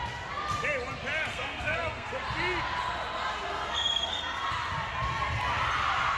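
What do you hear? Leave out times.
Busy indoor volleyball gym: volleyballs being struck and bouncing on the hardwood court, with players' voices echoing around the hall. Brief high-pitched squeaks cut through now and then.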